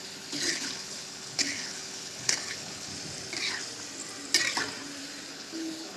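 Metal spoon scraping and knocking against a wok about once a second while chopped napa cabbage and other vegetables are stir-fried, over a steady frying sizzle.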